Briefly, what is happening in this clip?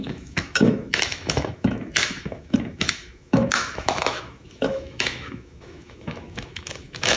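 Raw potatoes and vegetables dropped and set by hand into a slow cooker's crock around a roast: a string of short knocks and thunks.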